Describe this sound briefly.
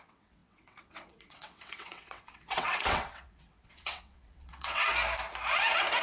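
Small clicks and clatter of the plastic parts of a toy RC tractor being handled and fitted back together.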